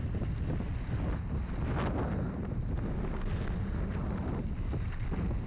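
Heavy wind buffeting on the microphone of a mountain bike's onboard camera during a fast downhill run. Under it, tyres crunch over a loose gravel berm trail, with scattered knocks and rattles from the bike over the bumps.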